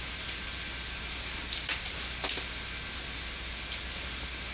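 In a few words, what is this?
computer mouse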